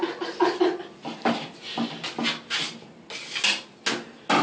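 Metal mud knife scraping and smoothing joint compound on a drywall patch, in a run of short, uneven strokes, the loudest three near the end.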